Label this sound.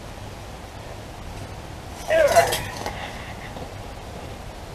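bricks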